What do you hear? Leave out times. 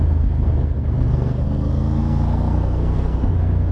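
Ducati Monster's L-twin engine heard from the rider's seat. It runs with a steady low drone and rises in pitch several times as the bike accelerates on a winding road, easing off in between.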